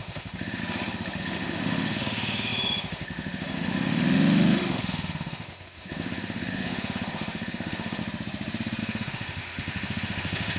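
Motorcycle engine labouring up a steep, rutted dirt climb at low speed. The revs build to a peak about four and a half seconds in, drop sharply for a moment about a second later, then pick up and run steadily again.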